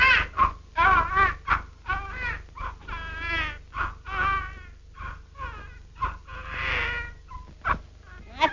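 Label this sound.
crying voice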